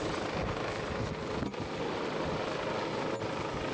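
Coastguard search-and-rescue helicopter hovering low over the sea, its rotor noise mixed with a steady rush of surf, with one sharp knock about one and a half seconds in.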